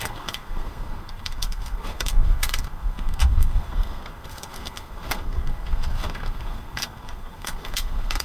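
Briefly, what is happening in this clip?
Screwdriver and small metal parts clicking and tapping against a truck's dashboard switch panel, in many irregular sharp clicks.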